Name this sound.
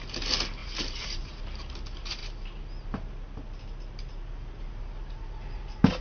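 tissue paper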